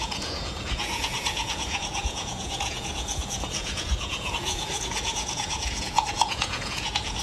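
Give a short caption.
Manual toothbrush scrubbing back and forth over teeth in quick, continuous strokes.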